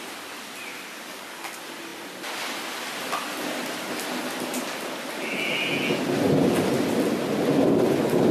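Steady rain falling on a puddled ground surface, a dense patter of drops. From about six seconds in, a deep rumble swells up under the rain and grows much louder toward the end, with a brief high whine just before it.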